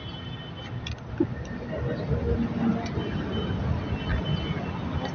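Low, steady rumble of city traffic with faint, indistinct voices of people nearby.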